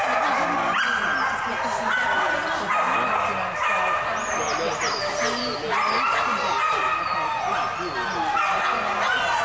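Dog barking and yipping repeatedly, with people's voices underneath.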